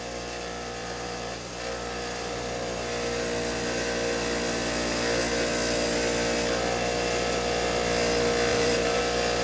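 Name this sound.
bench grinder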